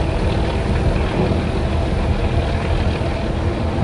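Steady loud rush of water gushing out of a large pipe outlet and churning into a pool, over the low rumble of a John Deere 350G excavator's diesel engine running.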